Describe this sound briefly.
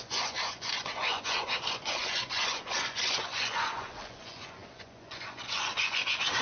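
Hand rubbing and pressing paper against a cutting mat in repeated scratchy strokes, smoothing freshly glued designer paper into place.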